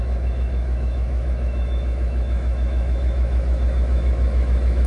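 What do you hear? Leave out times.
Class 57/3 diesel-electric locomotive's EMD 645 V12 two-stroke engine idling while the locomotive stands at the platform, a steady deep rumble heard close up beside the bodyside.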